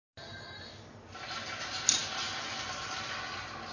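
A phone being handled as it is set up: one sharp click about two seconds in, over a steady background hiss.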